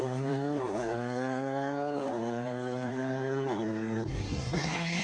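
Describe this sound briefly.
Ford Fiesta rally car's turbocharged EcoBoost engine pulling hard under full throttle, its pitch climbing through each gear and dropping at three quick upshifts.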